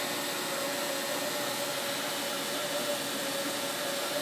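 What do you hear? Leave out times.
DeWalt portable band saw running steadily while its blade cuts through a workpiece held in a vise.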